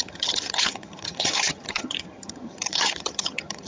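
Hockey card pack wrappers crinkling and cards being handled, in a few short rustling bursts.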